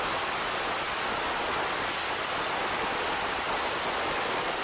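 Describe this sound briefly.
A string of firecrackers going off in a rapid, unbroken crackle of bangs, very loud.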